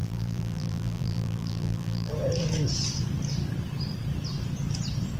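Small birds chirping faintly in short, repeated high notes over a steady low background rumble, with a brief louder noise about two seconds in.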